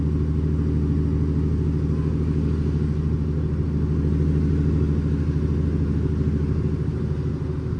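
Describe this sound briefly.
Cummins ISX engine of a fully loaded International ProStar dump truck running under load, heard from inside the cab.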